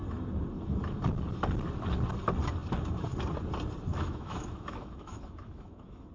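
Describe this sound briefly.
Heavy rumble inside a moving car with many rapid, irregular knocks and rattles, the car and the road shaking in a strong earthquake.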